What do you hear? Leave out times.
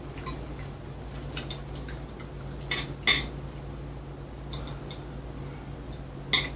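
Metal chopsticks and spoons clinking and scraping against plates and bowls, a string of irregular sharp clicks over a low steady hum.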